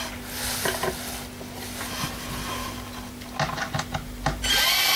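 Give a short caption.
Cordless drill driving screws into a wooden board in five short bursts. Two of the bursts break into a rapid, even pulsing.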